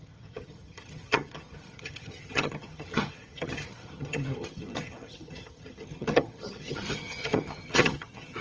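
Irregular light clicks and metallic knocks of a ratchet and socket being worked on a car horn's mounting bolt, which is not unthreading.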